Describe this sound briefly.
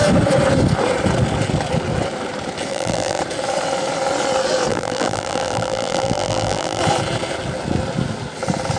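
CZEM Drill One electric dirt bike's motor whining while riding, with irregular low rumbling underneath.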